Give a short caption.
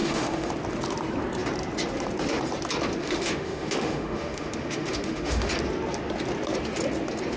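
Budgerigars cracking and husking seed from a heaped tray: a run of small, irregular clicks and seed rattling.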